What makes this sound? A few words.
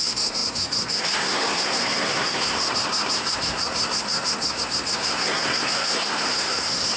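waves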